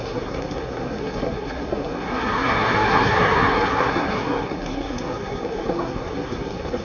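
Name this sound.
breathing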